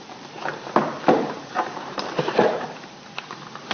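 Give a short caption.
Clear plastic lid being handled on a cardboard box: a few sharp taps and clicks.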